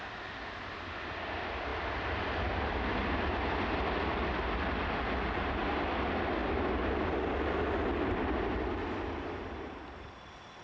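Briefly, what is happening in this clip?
Twin-engine jet airliner engines close to the runway.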